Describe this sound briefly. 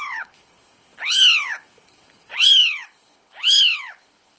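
Four-day-old Maine Coon kittens mewing.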